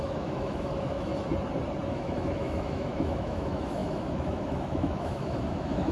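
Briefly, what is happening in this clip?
Bombardier R142 subway car running at speed, heard from inside the car: a steady loud rumble of wheels on rail.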